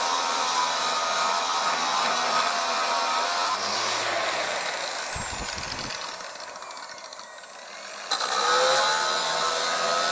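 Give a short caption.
Angle grinder cutting into steel with a cutting disc.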